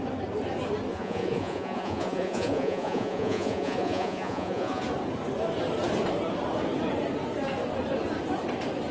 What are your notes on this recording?
A large shopping mall during a long walk. Make emerge a soothing sound from a huge commercial mall may seem like an antithesis. Indeed, the atmosphere can be particularly stressful. However, listening without being drowned into the busy place causes a sensation of calm. It's relaxing. After a while, we don't listen ; we hear, we are there but without being there. That's why I had chosen one of the worst dates possible : just a week before Christmas on a busy Saturday afternoon. These shops are so crowded that we are in a kind of wave, an hubbub, a flow. Discussions become indistinct. In reality excerpt a few fragments that startle in this density, we have an impression of drowning.